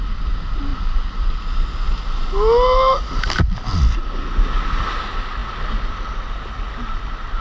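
Rushing water and wind buffeting the microphone of a rider going down a water slide. About two and a half seconds in there is a short rising yell, followed by a sharp knock.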